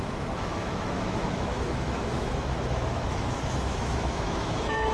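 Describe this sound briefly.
Wako clock-tower bell chiming.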